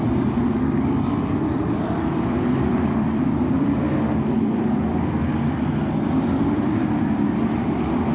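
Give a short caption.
A pack of F1 stock cars racing, their big V8 engines running loud and continuous, the pitch rising again and again as cars accelerate out of the bends.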